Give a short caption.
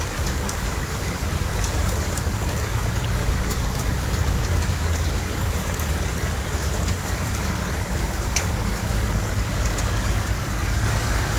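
Heavy rain falling steadily on tree leaves and a wet street, with a low rumble underneath.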